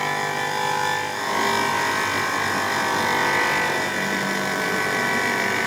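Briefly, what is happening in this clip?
Electric power tool running with a continuous motor whine that shifts in pitch a few times.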